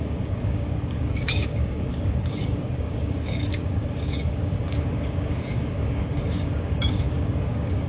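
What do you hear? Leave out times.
Metal fork clinking and scraping against a ceramic bowl of food: scattered short clicks over a steady low hum.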